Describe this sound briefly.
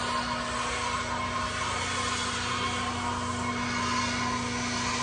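String trimmer running steadily, a continuous hum with a whirring hiss over it.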